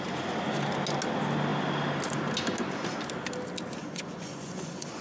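Metal clinks and scraping of a wrench working the electrical terminal nuts on a car's starter motor, with a few sharp clicks about a second in and more around the middle, over a steady low hum.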